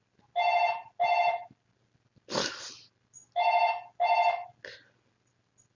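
Telephone ringing in a double-ring pattern: two short rings, a pause of about two seconds, then two more. A short hissy noise falls between the two pairs.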